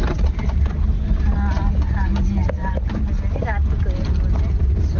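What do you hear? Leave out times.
Car interior sound while driving slowly over a rough dirt lane: a steady low rumble from the engine and tyres, with people talking over it.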